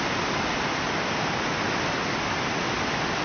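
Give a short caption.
Whitewater of a rain-swollen creek pouring over a waterfall drop: a loud, steady rush of water.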